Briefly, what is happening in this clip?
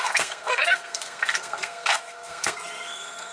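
Rancilio Silvia espresso machine heating its boiler at full power up to steam temperature.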